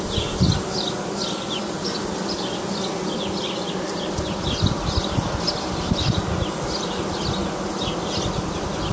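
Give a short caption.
Honeybees buzzing in a steady hum over an open hive, with a few light knocks from wooden frames being handled.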